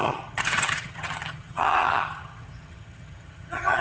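A large group of men shouting together in a drill chant: one loud unison shout at the start and another about two seconds in, with a quick run of sharp hits between them. Chanting voices start up again near the end.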